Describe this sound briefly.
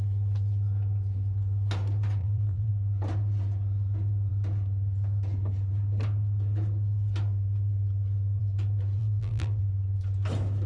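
Steady low drone of a truck's engine and road noise, with scattered clicks and knocks.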